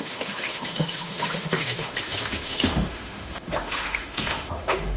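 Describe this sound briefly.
Kitchen tap running into a stainless-steel sink over fruit being rinsed, water splashing as the fruit is rubbed under the stream, with frequent knocks and clatter of fruit against the sink.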